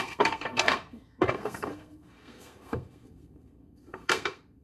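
Clatter and sharp knocks of kitchen items being handled and set down on a countertop, in several short clusters with pauses between.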